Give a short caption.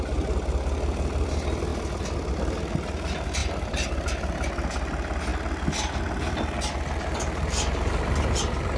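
New Holland 5500 tractor's 55-horsepower diesel engine running steadily as it tows a paddy thresher over rough field ground.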